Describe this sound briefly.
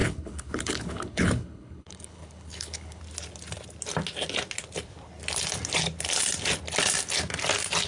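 Slime being squeezed and poked by hand in bowls.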